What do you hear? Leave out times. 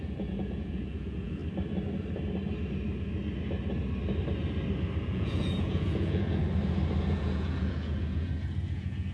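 Amtrak passenger train passing close by: GE P42DC diesel locomotives with coaches between, a steady low rumble of wheels on the rails.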